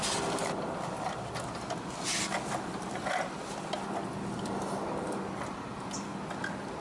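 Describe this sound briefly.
Small plastic and metal clicks, ticks and scrapes from 1/34-scale die-cast model garbage trucks and a toy trash cart being worked by hand. The clicks come scattered and irregular.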